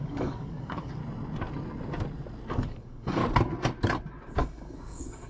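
Alpine coaster sled running on tubular steel rails: a steady low rumble from the wheels, with irregular knocks and rattles, several close together about three and a half seconds in.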